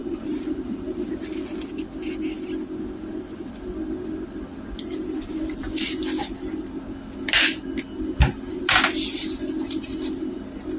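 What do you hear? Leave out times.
Bolt cutters closing on a small pure-gold button.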